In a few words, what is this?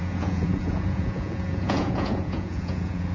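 skid steer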